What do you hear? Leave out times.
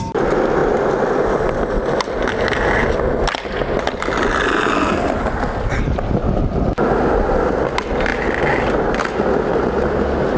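Skateboard wheels rolling over smooth pavement and the trucks grinding along a concrete ledge.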